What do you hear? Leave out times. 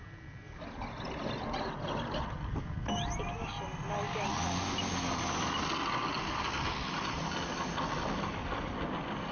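Engine and propeller of a 95-inch Extra 330 RC aerobatic plane running.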